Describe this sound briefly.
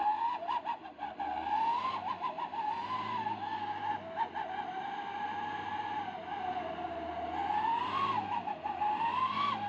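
Mitsubishi Fuso Canter 4x4 dump truck's diesel engine revving up and down again and again as it pulls through deep mud.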